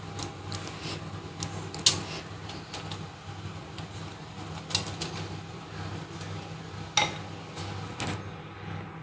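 Sharp clinks and taps of a basting brush against the wire rack and foil-lined roasting pan as barbecue sauce is brushed onto ribs, the loudest about one and a half, four and a half and six and a half seconds in, over a steady low hum.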